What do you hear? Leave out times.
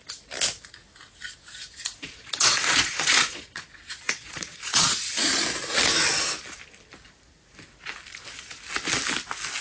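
Hands unpacking a cardboard box: cardboard flaps rustling and clear plastic wrap crinkling and tearing, in short bursts with quiet gaps and a few sharp taps.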